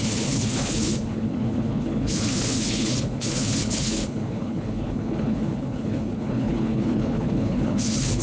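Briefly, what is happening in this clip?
Gravity-feed paint spray gun hissing as it sprays white paint onto a car bumper, cutting in and out as the trigger is pulled and released.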